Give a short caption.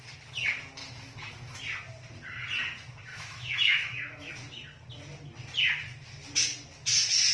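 Pet budgerigar chirping: a busy, continuous run of short, high calls, with a low steady hum underneath.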